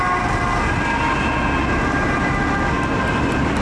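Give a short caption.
Police car siren sounding over city traffic, stepping back and forth between two pitches, with a steady high tone held underneath.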